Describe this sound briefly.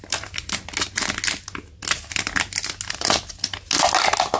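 Toy packaging being unwrapped by hand.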